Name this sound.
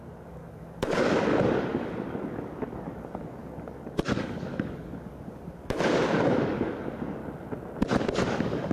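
fireworks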